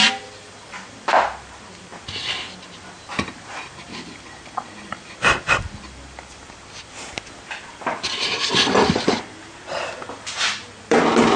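Scattered handling noises: brief knocks and taps with rubbing and rustling, and a louder stretch of rustling near the end.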